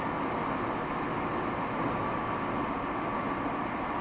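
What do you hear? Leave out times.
Steady running noise of a Nagoya Municipal Subway Tsurumai Line train heard inside the car, with a faint high tone coming and going.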